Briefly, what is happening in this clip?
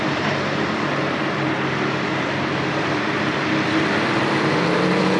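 Terex TS-14B scraper's twin Detroit Diesel 4-71 two-stroke engines working, a steady heavy diesel drone.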